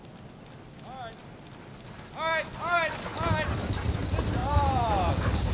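A sled dog team running up a snow trail. The patter of paws and the sled's rumble grow steadily louder from about halfway in. Over it come several short, high-pitched calls, and one longer falling call near the end.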